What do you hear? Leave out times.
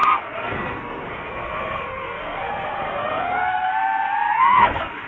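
DJI FPV drone's motors and propellers whining.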